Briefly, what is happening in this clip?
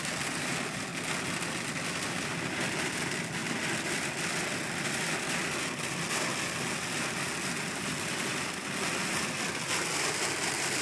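Heavy rain beating on a car's windows and roof, heard from inside the moving car as a steady dense hiss full of small drop hits, over the car's running noise on the wet road.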